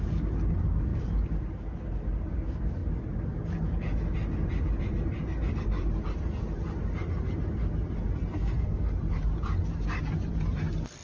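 A golden retriever panting inside a car, over the steady low rumble of the car. About a second and a half before the end, the rumble cuts off to a much quieter room with a faint hiss.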